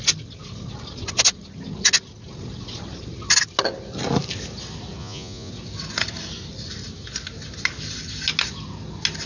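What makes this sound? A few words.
aerosol spray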